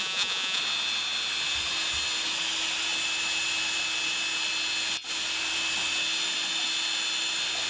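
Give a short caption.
Electric drill spinning a paint-mixing paddle in a bucket of white paint, its motor whining steadily, with three momentary dips along the way. This is the paint being stirred to break down any lumps before painting.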